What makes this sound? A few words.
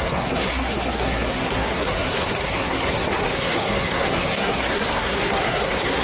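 running water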